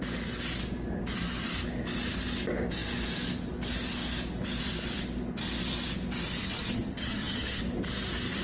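Aerosol cooking spray hissing in about a dozen short squirts, one after another, as each cup of a 12-cup muffin tin is greased.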